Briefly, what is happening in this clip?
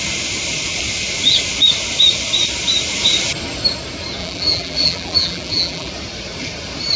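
Juvenile Japanese sparrowhawk (Accipiter gularis) calling.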